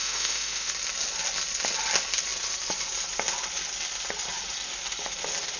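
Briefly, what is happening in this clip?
Curry leaves, ginger and garlic sizzling in hot coconut oil in a nonstick pan, stirred with a wooden spatula. A steady hiss with scattered small pops.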